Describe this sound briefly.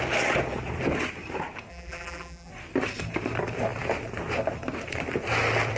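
Irregular rustling, crinkling and crackling with scattered sharp clicks as styrofoam packing protectors and packaging are pulled out of a cardboard laptop box.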